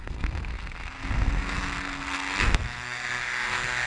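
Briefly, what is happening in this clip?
Wind buffeting an onboard camera microphone on a Multiplex FunCub RC plane, over the whine of its electric motor and propeller.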